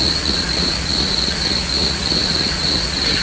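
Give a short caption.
Crickets chirring: a continuous, finely pulsing high trill, with a steady low hum beneath.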